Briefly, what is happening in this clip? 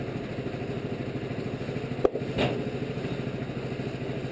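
Portable bandsaw mill's engine idling steadily, with a few separate knocks and clatters as a cedar log is rolled and positioned on the steel mill bed with a cant hook.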